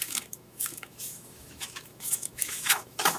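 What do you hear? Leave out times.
Hardcover picture book in a plastic library jacket being opened and its pages turned.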